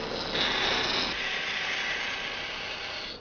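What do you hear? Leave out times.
Drill bit spinning on an electric bench motor's spindle, boring into a stag-horn knife handle.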